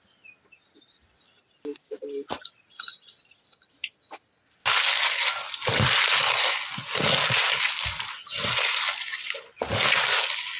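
A hand squeezing and mixing chopped raw mango leaves with salt and oil in a stainless steel bowl, kneading the chutney: wet crunching and rustling in uneven surges that starts about five seconds in, after a few faint clicks.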